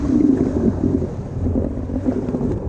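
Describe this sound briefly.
Two-stroke twin engine of a 1989 Kawasaki 650 SX stand-up jet ski running under way, its pitch rising and falling with the throttle.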